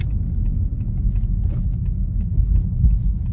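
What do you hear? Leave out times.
Car cabin noise while driving: a steady low rumble of tyres and engine heard from inside the car.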